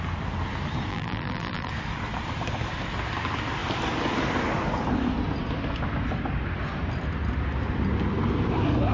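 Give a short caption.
Steady rush of road traffic passing beside the bridge, mixed with wind on the microphone.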